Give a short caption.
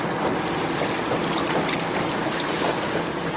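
Choppy water lapping and slapping against the hull of a small boat: a steady wash with scattered small splashes.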